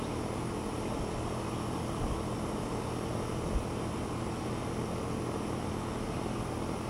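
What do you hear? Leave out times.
Outdoor air-conditioning condensing unit running with a steady hum, its refrigerant charge nearly gone through a leak.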